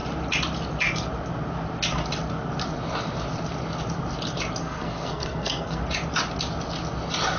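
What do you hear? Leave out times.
Close-up eating sounds of crispy old-style fried chicken.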